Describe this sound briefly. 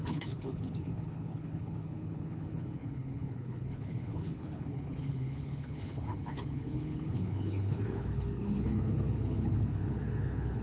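SDLG wheel loader's diesel engine running under work, its pitch rising and falling several times as it revs up and settles, with a few light knocks.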